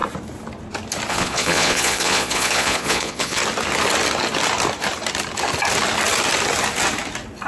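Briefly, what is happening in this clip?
Rustling and quick light clicks and taps from handling heavy square dinner plates as they are unwrapped and moved about.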